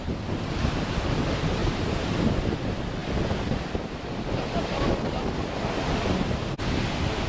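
Rough sea surf breaking and washing up a sandy beach in a continuous surging wash, with wind buffeting the microphone and adding a heavy low rumble.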